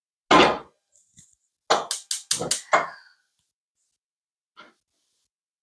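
A stainless steel pot full of water and sliced potatoes is set down on a gas range's metal grate with one loud clang. About a second later comes a quick run of five or six sharp metallic clanks and clicks, then one faint knock near the end.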